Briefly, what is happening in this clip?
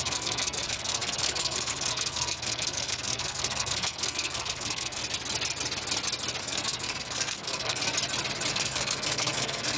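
Six-cylinder Buda gasoline engine of a Plymouth JLB industrial locomotive idling steadily, with a fast, even ticking over a constant low hum.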